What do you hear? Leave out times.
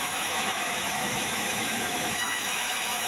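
Sawmill band saw running and ripping sengon wood into planks: a steady, high-pitched noise with faint whining tones that holds an even level throughout.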